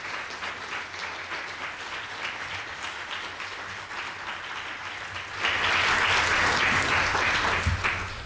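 Conference audience applauding, a dense patter of clapping that swells louder about two-thirds of the way through and then begins to die down.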